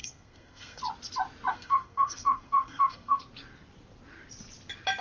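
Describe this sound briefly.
A bird calling in three quick runs of five to eight even, repeated notes, over scattered light clicks and clinks.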